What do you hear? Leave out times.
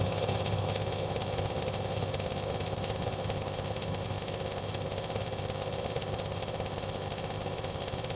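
Steady mechanical drone of a running motor, holding several steady tones with a fine even pulse underneath, unchanged throughout.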